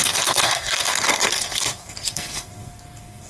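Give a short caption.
Clear plastic packaging sleeve crinkling as it is handled to take out a small metal cutting die.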